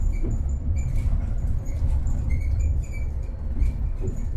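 Inside a Mercedes-Benz eCitaro battery-electric city bus on the move: a steady low rumble of the bus rolling, with frequent short, high-pitched squeaks and chirps throughout.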